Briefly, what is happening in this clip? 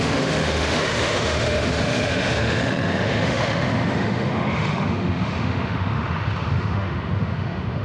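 Nanchang PT-6 trainer's nine-cylinder radial engine and propeller passing low on landing approach.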